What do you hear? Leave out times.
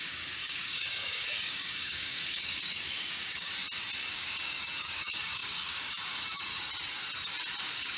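Freight cars of a passing train, tank cars and gondolas, rolling by on steel wheels: a steady rolling hiss with a few faint, thin high tones over it.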